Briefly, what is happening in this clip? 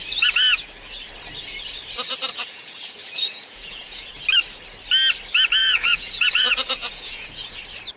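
Bird calls: three runs of about four short, arched chirping notes, with a few single notes between them, and a few short sharp sounds.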